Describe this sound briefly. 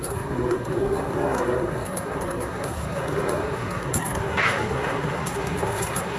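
Metal tags on a trotting Siberian husky's collar jingling faintly in small scattered clinks, over a steady hum that slowly falls in pitch.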